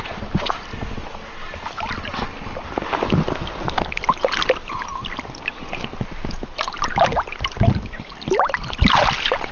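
Shallow river water splashing and sloshing irregularly as a landing net is dipped in and a chub is released. The heaviest splashes come about eight to nine seconds in.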